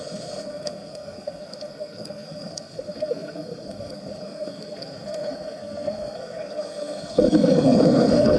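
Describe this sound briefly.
Scuba diver breathing through a regulator underwater.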